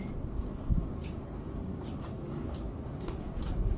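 Eating sounds during a mukbang: scattered faint clicks and smacks of chewing, with a soft low thump about a second in and another near the end.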